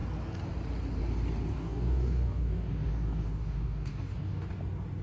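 Sports car engines idling in a queue: a low, steady rumble that swells about two seconds in and then drops back.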